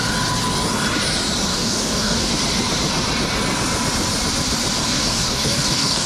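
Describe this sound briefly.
Helicopter running on the ground with its rotor turning: a loud, steady turbine whine over a fast, even rotor chop.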